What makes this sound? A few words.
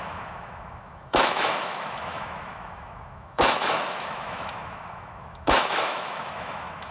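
pistol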